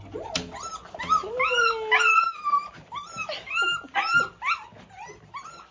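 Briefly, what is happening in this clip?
Small dogs whining and yipping in quick, high-pitched calls, many falling in pitch, in an excited greeting.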